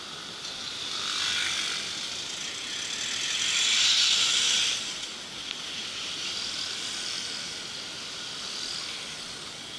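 Street traffic noise, a hiss that swells twice as motor scooters and a small truck pass close by, the second time louder, with a single sharp click a little later.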